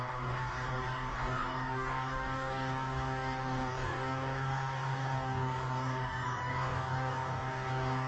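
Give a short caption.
Tandem paramotor trike's engine and caged propeller running steadily at high power for takeoff and climb: a loud, even drone whose pitch barely changes.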